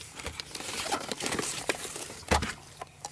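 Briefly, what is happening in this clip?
Clear plastic packaging crinkling and tearing as it is pulled off a plastic toy carrying case, with irregular crackles and sharp clicks of the plastic being handled.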